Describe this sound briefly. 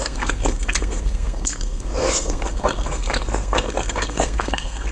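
Close-miked chewing of a mouthful of saucy food and rice: a steady run of many small wet clicks and mouth smacks.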